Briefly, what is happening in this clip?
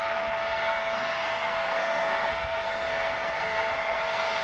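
Jet airliner engines running steadily: two steady tones over a loud rushing hiss.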